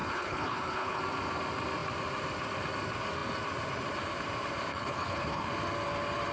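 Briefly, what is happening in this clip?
Sur-Ron X electric dirt bike riding along a road.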